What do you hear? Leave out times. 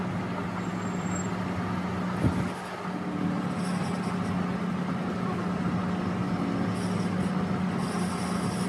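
Metal lathe running with a Suzuki three-cylinder engine's camshaft spinning in the chuck: a steady motor hum.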